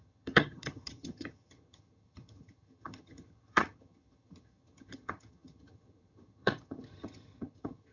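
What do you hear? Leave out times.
Small parts and tools being handled on a workbench: about twenty light, irregular clicks and knocks.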